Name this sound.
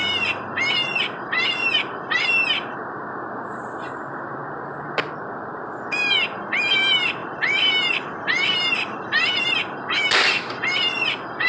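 squirrel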